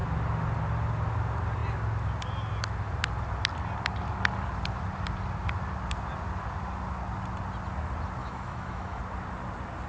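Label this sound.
drone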